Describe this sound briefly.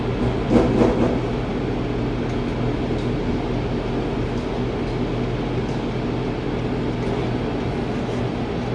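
Convection oven's fan motor running with a steady hum during baking.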